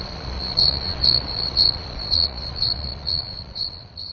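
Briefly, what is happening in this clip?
Crickets chirping in the woods at night.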